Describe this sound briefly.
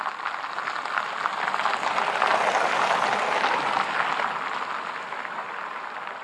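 2019 Kia K900 driving past, its tyres hissing on a wet road.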